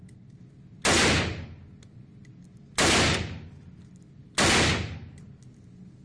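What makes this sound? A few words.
rifle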